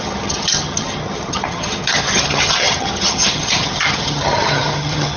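Scattered sharp clicks and rustles as a foam neck collar is fitted and handled around a woman's neck, over a low steady hum.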